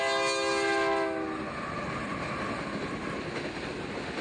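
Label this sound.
freight train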